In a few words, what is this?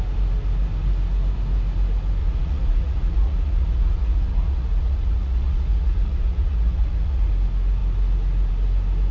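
ship engine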